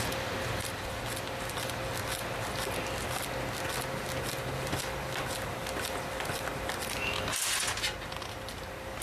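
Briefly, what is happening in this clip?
Gloved hands handling a cast outboard-engine housing and small metal parts on a workbench: scattered light clicks and taps.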